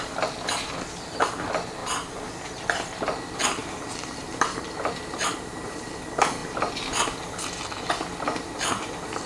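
Model sternwheeler steam engine test-running on steam, its rods and valve gear clicking and knocking irregularly, about two or three times a second, over a steady hiss.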